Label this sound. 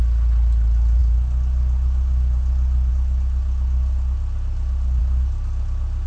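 car engine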